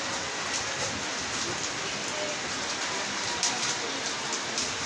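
Steady crackling hiss of electric arc welding on a steel grid frame, mixed with falling rain.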